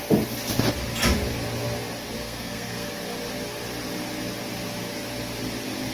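Room tone: a steady low hum, with a few short knocks and rustles in the first second and a half.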